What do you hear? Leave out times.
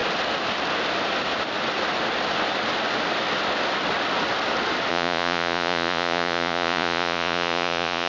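A tall mountain waterfall pouring onto rocks: a steady, even rush of falling water, running high with spring snowmelt.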